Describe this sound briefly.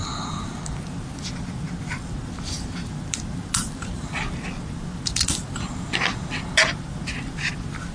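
Irregular sharp clicks and taps with faint scraping from close-up handling of soft material on a glass surface; a few clicks stand out well above the rest.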